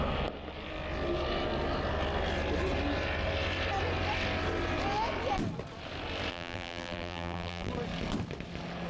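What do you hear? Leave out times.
Propeller aircraft engine droning as planes fly past.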